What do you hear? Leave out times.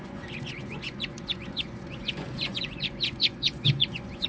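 Newly hatched chukar partridge chicks cheeping together.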